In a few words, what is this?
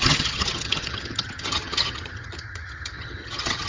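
plastic bag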